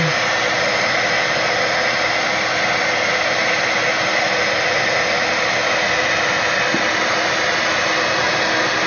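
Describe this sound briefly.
Steady rush of air from an electric blower forcing air through a freshly welded exhaust pipe to test the repair for leaks, with a steady motor hum under the rushing air.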